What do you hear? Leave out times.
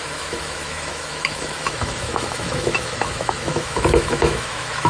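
Chopped carrot pieces tipped from a bowl into a stainless-steel pot of raw vegetables.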